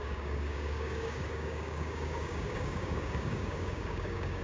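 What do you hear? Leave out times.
Crawler bulldozer's diesel engine running steadily, with its steel tracks clanking and a few louder knocks along the way.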